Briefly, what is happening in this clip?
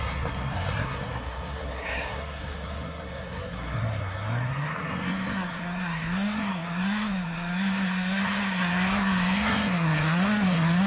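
Engine of a BMW-engined Nissan Patrol 4x4 pushing through deep snow.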